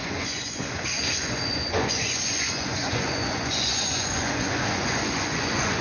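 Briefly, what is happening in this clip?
Freight train autorack cars rolling past with a steady loud rumble and rattle of steel wheels on the rails.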